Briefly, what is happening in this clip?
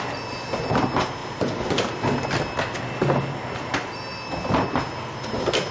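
An SWF TF600VK automatic tray former running, set to erect and hot-melt glue cardboard trays at fifteen a minute. Its forming cycle gives repeated clanks and knocks over a steady machine hum.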